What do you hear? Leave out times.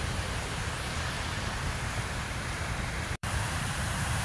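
Fast, turbulent floodwater rushing and churning white, a loud steady rush of water.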